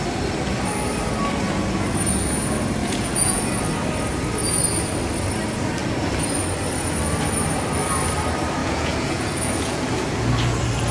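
Steady low rumble of shopping-mall background noise, with no distinct events.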